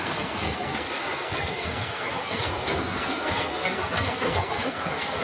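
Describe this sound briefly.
Freight train of hopper wagons rolling past at close range.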